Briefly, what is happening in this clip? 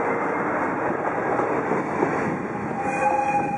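A Hitachinaka Seaside Railway diesel railcar passing close by along the platform.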